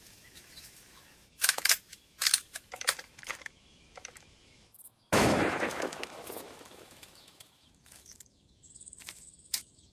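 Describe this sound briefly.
Woodland ambience with sparse sharp snaps and clicks and a few high bird chirps.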